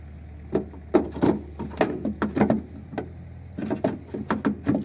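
Plastic coolant expansion tank being handled in the engine bay, giving a string of irregular knocks and scrapes as it bumps against the surrounding body and engine parts, starting about a second in.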